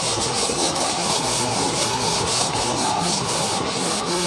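A cloth duster rubbing back and forth across a whiteboard in quick, even strokes, wiping off marker writing.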